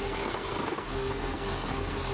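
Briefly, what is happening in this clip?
MerCruiser marine engine idling steadily in an open engine bay.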